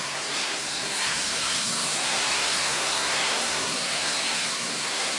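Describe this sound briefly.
Hose spray nozzle on its flat setting blasting water onto a screen-printing screen, washing out the emulsion after the screen has been burnt.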